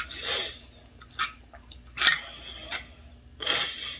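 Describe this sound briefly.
A fork scraping and clinking against a ceramic plate as it cuts through a pancake, in short separate strokes.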